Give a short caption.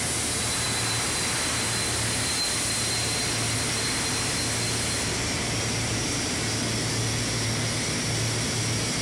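Loud, steady industrial din of a steel fabrication shop: machinery running with a constant low hum under a broad rumble and hiss.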